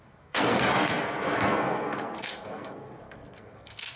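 A .270 Ruger single-shot rifle fires once about half a second in, and the report echoes for about two seconds. A few sharp clicks follow near the end as the single-shot action is worked.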